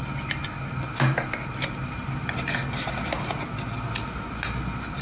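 Hinged stainless-steel karanji mould being pressed shut over a filled dough sheet and opened again on a marble board: a run of light metal clicks and taps, the loudest about a second in and another about four and a half seconds in.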